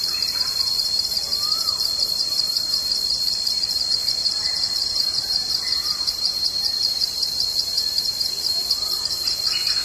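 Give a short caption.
Steady, rapidly pulsing insect chorus, high-pitched and continuous.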